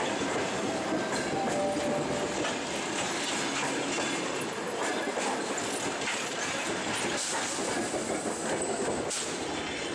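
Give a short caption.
Passenger coaches of a departing express train rolling past, their wheels clattering steadily over the rail joints.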